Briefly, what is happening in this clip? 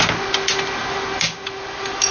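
Sharp plastic clicks and snaps as the back case of a TI-83 Plus graphing calculator is pried apart by hand.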